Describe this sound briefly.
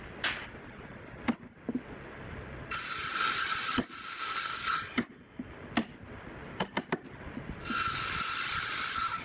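A wooden block used as a mallet knocking on a chisel to cut a hinge mortise in wood.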